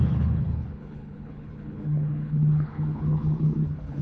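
Wind buffeting the microphone while riding an electric unicycle along a paved path. There is a low rumble that eases about a second in, then a steady low hum that comes back about two seconds in and stutters on and off near the end.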